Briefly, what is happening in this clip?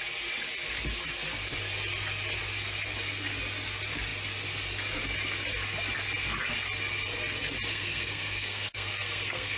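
Water running steadily from a kitchen mixer tap into a stainless steel sink, a steady rushing hiss.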